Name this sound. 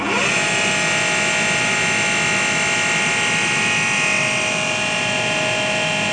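dryer motor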